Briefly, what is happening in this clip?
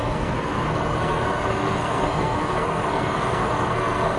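John Deere 6230 Premium tractor's turbo diesel engine running under way, heard from inside the cab, with its turbo (VGT turned off) giving a short whistle that falls in pitch several times as the throttle eases off.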